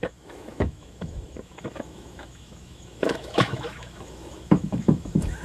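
Scattered knocks and clunks of a Henry U.S. Survival Rifle being handled against a plastic kayak and set in the water to float, with a louder cluster of knocks about three seconds in. A short laugh right at the end.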